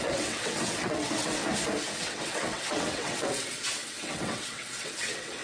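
Light knocks and scraping of kitchen things being handled at the sink, over a steady hiss.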